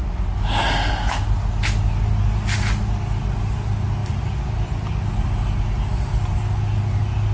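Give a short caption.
A steady low hum.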